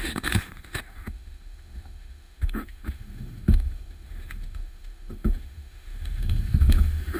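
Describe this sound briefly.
Wind rushing over a bicycle-mounted action camera with low road rumble, broken by knocks and rattles from the ride.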